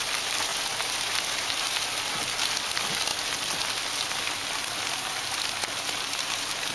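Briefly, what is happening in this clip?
Small hail pelting the pavement and car in a steady, dense patter of many tiny ticks.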